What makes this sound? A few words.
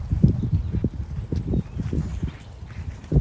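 sheep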